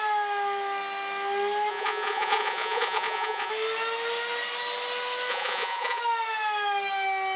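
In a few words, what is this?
router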